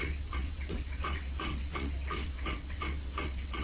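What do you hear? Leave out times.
Cat lapping water from a bathtub faucet.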